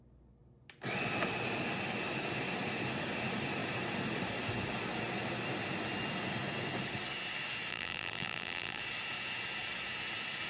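OXO Brew conical burr coffee grinder running on its 10-second timer at its finest setting, grinding beans to a fine powder: after a click, a steady grinding whir with a faint whine starts about half a second in and winds down near the end as the timer shuts the motor off.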